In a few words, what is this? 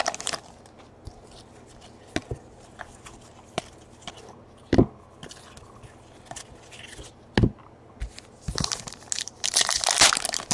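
card pack wrapper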